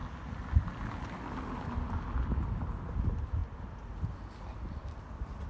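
Wind buffeting and handling noise on a handheld phone microphone: an irregular low rumble with scattered soft thumps.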